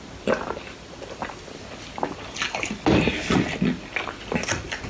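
Close mouth sounds of a person eating: a sip of juice, then chewing soft fruit cake, with scattered small clicks and one sharper knock about three seconds in.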